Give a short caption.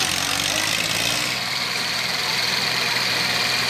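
Small Massey Ferguson diesel tractor engine working hard under load as it strains to pull a stuck, heavily loaded sugarcane trolley.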